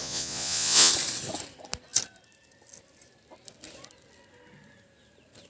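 A bundle of dry leaves and twigs rustling and crackling as it is put down and handled, loudest about a second in, followed by two sharp snaps about two seconds in. Hens cluck faintly afterwards.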